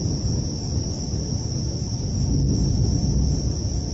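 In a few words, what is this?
thunder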